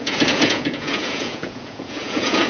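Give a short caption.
IBC totes being slid and shoved across a wooden trailer deck: repeated scraping of the tote bases on the boards, with knocks and rattles from the steel cages.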